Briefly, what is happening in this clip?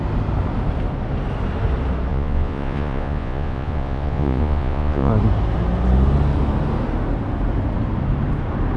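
Road traffic heard from a moving bicycle: cars passing close by in the next lane, swelling and fading a few times, over a steady low rumble.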